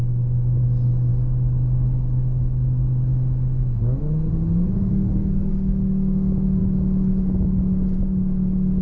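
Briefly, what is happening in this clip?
Audi UrS4's turbocharged 2.2-litre 20-valve inline-five engine heard from inside the cabin while driving.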